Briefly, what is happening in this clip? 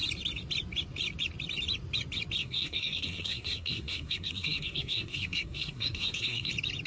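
White-throated kingfisher nestlings giving food-begging calls: a continuous, rapid, high-pitched chirping chorus, over a low steady hum.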